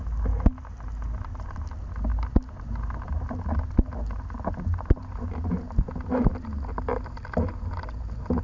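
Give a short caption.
Underwater noise picked up by a camera mounted on a speargun during a spearfisher's fast ascent: a steady low rumble of water movement and fin kicks, with many small clicks and knocks from the gun and housing.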